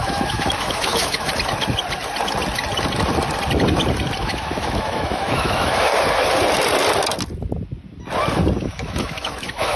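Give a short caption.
Wind buffeting the microphone.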